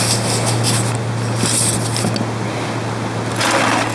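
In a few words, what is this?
aluminium foil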